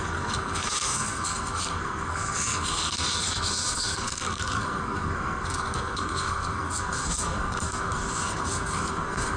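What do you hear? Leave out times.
A square of origami paper being folded and creased by hand on a wooden tabletop: scattered crisp rustles and a few sharp crease clicks, over a steady faint hiss.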